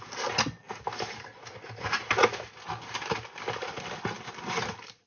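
Hands rummaging in a cardboard science-kit box, making irregular rustling and light tapping that stops shortly before the end.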